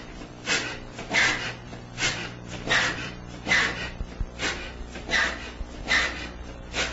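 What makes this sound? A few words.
oil well pump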